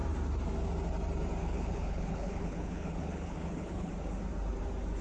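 Steady low rumble and hum inside an Indian Railways first-class sleeper coach.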